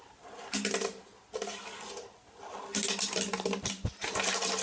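Tech Deck fingerboard clacking and rolling on a wooden tabletop: a couple of single clacks in the first two seconds, then a quick run of clatter through the last two seconds with a dull thump or two in it. A faint steady hum lies underneath.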